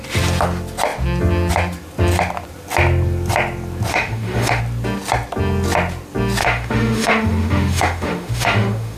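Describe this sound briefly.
Chef's knife chopping a zucchini on a wooden cutting board.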